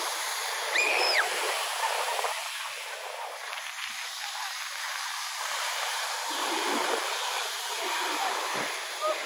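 Steady wash of surf on a sandy beach, with a brief high-pitched call that rises and falls about a second in.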